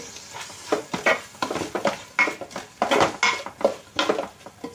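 Wooden spoon stirring vegetables and sauce in a metal pot, with irregular scrapes and knocks against the pot's sides.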